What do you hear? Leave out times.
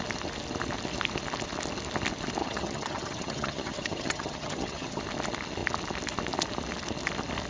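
A pot of spicy soy-and-chili gizzard shad braise boiling hard: steady bubbling with many scattered small pops.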